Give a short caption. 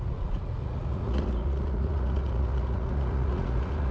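Motorcycle engine running steadily while riding along a street, with a continuous low rumble.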